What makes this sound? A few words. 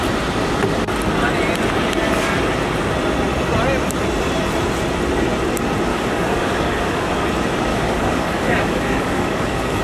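traffic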